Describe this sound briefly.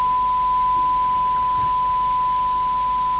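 A steady 1 kHz test tone, the kind used to modulate a test signal when checking and aligning a CB radio.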